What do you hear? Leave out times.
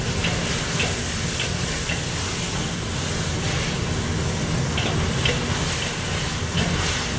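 Stir-fry sizzling in a carbon-steel wok over high heat as cornstarch-and-water slurry is poured in to thicken the sauce and the food is stirred, with a metal wok spatula clinking against the wok now and then. A steady low rumble runs underneath.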